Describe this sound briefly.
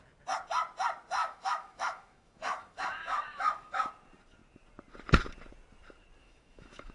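Small pet dog barking in quick runs of short barks.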